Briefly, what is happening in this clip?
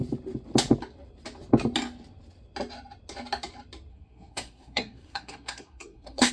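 Irregular metallic clicks, clinks and knocks of parts being handled and pried inside a GM 4L80E automatic transmission case during teardown, with a few louder clanks along the way.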